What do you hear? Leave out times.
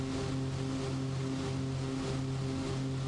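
Cockpit noise of a Beechcraft King Air B100's twin Garrett TPE331 turboprops on final approach.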